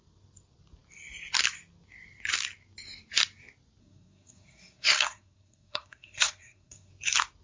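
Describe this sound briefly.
A small tortoise biting into a strawberry: about a dozen crisp, irregularly spaced crunches.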